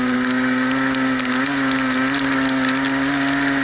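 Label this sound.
kart engine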